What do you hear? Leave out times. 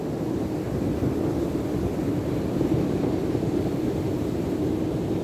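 Steady wind rumbling on the microphone, mixed with the wash of breaking surf.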